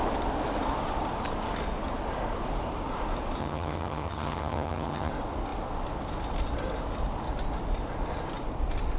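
Steady riding noise from a single-speed bicycle: tyres rolling on pavement and wind on the microphone, with a low rumble and a few small clicks and rattles from the bike.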